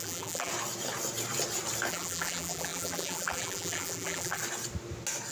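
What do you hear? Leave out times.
A metal spoon beating thick strained yogurt (hung curd) in a steel bowl, a continuous run of irregular scrapes and clicks against the bowl as the curd is whipped smooth and creamy, over a steady background hum.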